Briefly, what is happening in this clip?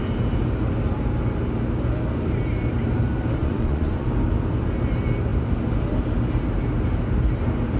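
Steady road and engine noise of a car cruising at highway speed, heard from inside the cabin: an even low rumble with no sudden events.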